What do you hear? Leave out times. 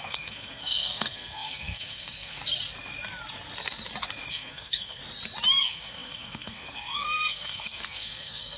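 Baby macaque crying.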